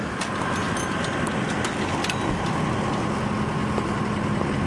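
A vehicle engine idling steadily, with a few light clicks in the first half.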